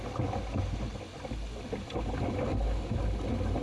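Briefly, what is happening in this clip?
Shallow river water rushing and splashing over rocks around a canoe being poled upstream, with a steady low rumble.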